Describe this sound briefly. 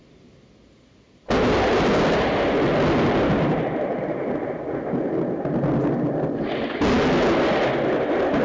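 Close thunder. The tail of an earlier peal fades away.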